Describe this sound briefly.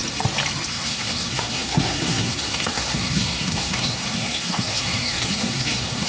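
Hands squeezing and turning pork neck in a liquid soy-sauce marinade in a plastic tub: wet squelching and sloshing, with scattered light clicks.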